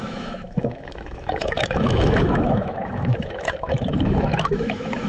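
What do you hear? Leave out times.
Underwater noise picked up by a submerged camera as a diver swims near the seabed: bubbling and rushing water.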